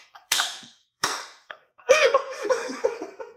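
Two sharp hand smacks, a little under a second apart, then a man laughing hard in loud, rising and falling bursts.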